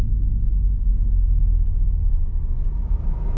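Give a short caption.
Inside the cabin of a Toyota Supra MK5 driving slowly: a steady low engine and road rumble.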